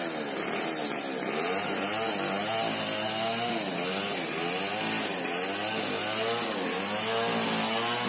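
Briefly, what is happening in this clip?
A chainsaw engine running steadily.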